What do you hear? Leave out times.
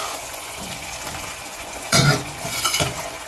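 Eggs frying in olive oil in a stainless-steel pan, sizzling steadily, while a slotted spatula scrapes and knocks against the pan in scattered clusters as the eggs are turned over.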